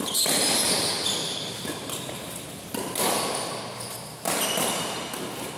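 Badminton rackets striking a shuttlecock during a doubles rally: a series of sharp cracks, about four strong hits a second or so apart, each ringing on in the hall.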